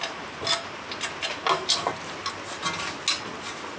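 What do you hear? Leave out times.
Irregular sharp metallic clicks and clinks from parking brake shoe hardware being handled and fitted: hold-down pins, springs and shoes on the brake backing plate.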